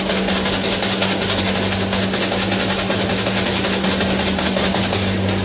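Rapid, even clicking, about eight to ten a second, as a paint-pour canvas is jiggled and tapped to help the poured acrylic paint run, over a steady low hum. The clicking stops about five and a half seconds in.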